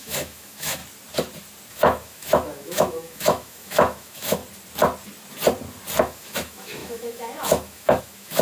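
Kitchen knife chopping leafy greens on a thick round wooden chopping block: a steady run of sharp knocks, about two a second, with a brief pause near the end.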